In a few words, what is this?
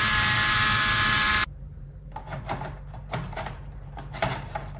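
rotary tool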